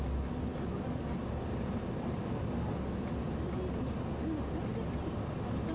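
Steady low rumble inside a 2007 Gillig Phantom transit bus, its Cummins ISL 280 inline-six diesel running at idle while the bus stands still.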